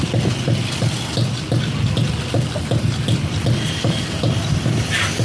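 Steady rhythmic clacking, about three sharp knocks a second, over a low background rumble.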